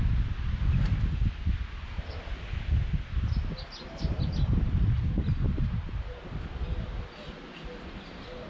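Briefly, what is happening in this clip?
Wind buffeting an action camera's microphone in irregular gusts.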